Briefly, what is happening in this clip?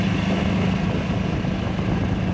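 Small vehicle's engine running steadily while riding through streets, under a dense low rumble of road and wind noise.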